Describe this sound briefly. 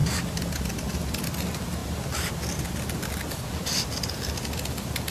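Scissors snipping through paper, faint and irregular, with pauses between the cuts.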